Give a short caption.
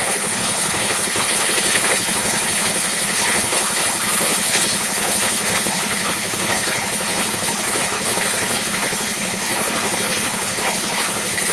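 Sawmill band saw running and ripping rough planks of raw timber lengthwise: a steady, unbroken mechanical din with no pauses.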